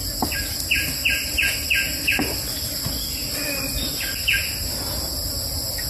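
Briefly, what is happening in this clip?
Forest ambience: a steady high insect drone.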